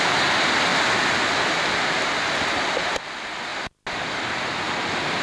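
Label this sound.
ocean surf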